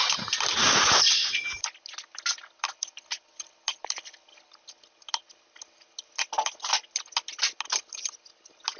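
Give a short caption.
Metal clinks and taps of a steel hand tool working on a differential's pinion bearing.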